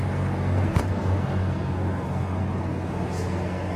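Motorhome's 12.5 kW onboard generator running with a steady low hum, its exhaust close by. A single sharp click about a second in.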